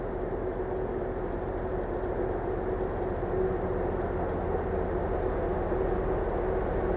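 A steady distant rumble with a constant hum running through it, slowly growing louder, and a few faint, short, high squeaks above it.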